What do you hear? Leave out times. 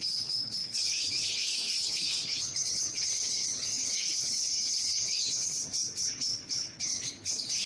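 A flock of caged budgerigars chattering and chirping, with bursts of wing flapping.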